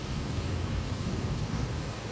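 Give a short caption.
Loud, steady rush of Niagara's Horseshoe Falls pouring down just outside a rock tunnel portal, a dense unbroken roar of water.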